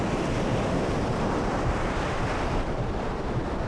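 Small Black Sea waves washing onto a sandy beach in a steady surf, with wind buffeting the microphone in a low rumble.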